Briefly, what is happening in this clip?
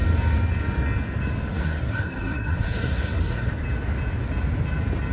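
Long double-stack freight train rolling past: a steady loud rumble of the cars on the rails, with several high, steady tones held over it throughout.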